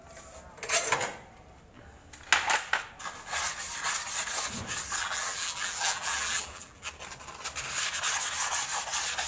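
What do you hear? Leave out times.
Rubbing and scrubbing inside a motorcycle wheel's drum-brake hub to clean out brake dust, which causes the squeal.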